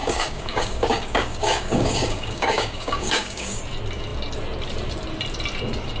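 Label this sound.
spoon stirring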